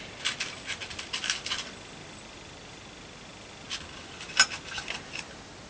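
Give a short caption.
Small metallic clicks and snips from hand tools being handled.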